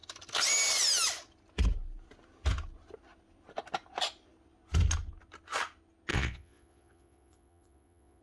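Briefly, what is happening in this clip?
A power drill-driver runs in four short bursts, backing screws out of a Paslode gas nailer's housing during a teardown. Between the bursts come clicks and knocks of screws and parts being handled.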